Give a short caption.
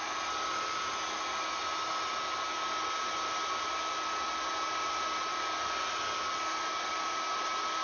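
A small electric motor running steadily.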